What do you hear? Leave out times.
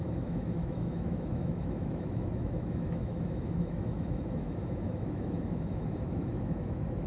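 Cabin noise of an Airbus A320 on final approach, heard from a seat over the wing: a steady rush of engine and airflow noise with a few faint humming tones running through it.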